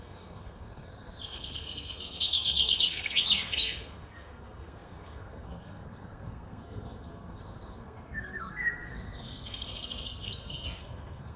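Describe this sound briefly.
Wild birds calling.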